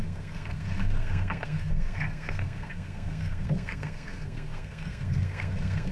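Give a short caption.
Canoe paddle strokes splashing close by, with water slapping against the boat hull, over a steady low rumble of wind on the microphone.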